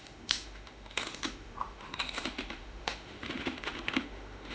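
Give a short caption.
Crisp crunches of teeth biting into crispy fried chicken skin.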